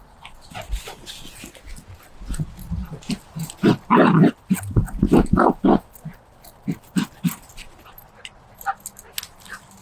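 Cockapoo puppy giving two loud, short yelping calls about halfway through, amid footsteps and rustling in the grass.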